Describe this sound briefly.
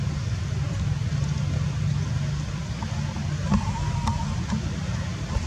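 Steady outdoor background noise: a low rumble under an even hiss.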